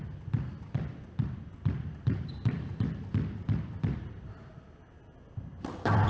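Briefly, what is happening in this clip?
Squash rally on a glass-walled court with a wooden floor: sharp cracks of the ball off rackets and walls, each echoing in the hall, with brief shoe squeaks.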